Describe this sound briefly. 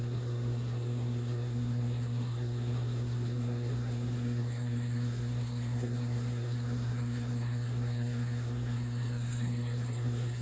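Steady low mechanical hum of a running motor, unchanging.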